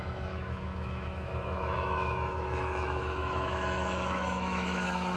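Light aircraft engine and propeller running, a steady drone that grows louder over the first two seconds, its pitch sinking slightly in the second half.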